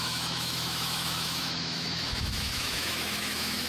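Water jets of a touch-free automatic car wash spraying over the car, heard from inside the cabin as a steady hiss, with a steady low hum of the wash machinery underneath. There is a brief low rumble a little past halfway.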